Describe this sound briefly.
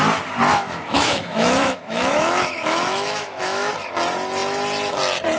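Chevrolet C7 Corvette's V8 revving hard again and again, its pitch rising and falling, with tyre squeal as the car slides out onto the road.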